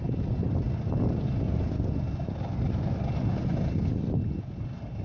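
Low, steady rumble of a motor yacht's engines as it manoeuvres slowly in to dock, mixed with wind buffeting the microphone.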